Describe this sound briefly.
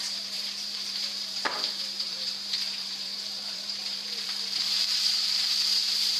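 Sliced leeks and mushrooms sizzling steadily as they fry in a nonstick pan, with a few single knocks in the pan.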